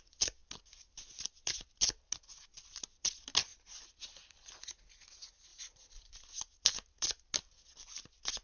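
A deck of tarot cards being shuffled by hand: a quick, irregular run of card flicks and flutters, a little softer for a stretch in the middle.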